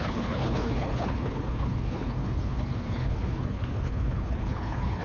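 Steady rumble of a boat's four 300 hp outboard motors running, with a constant hiss over it.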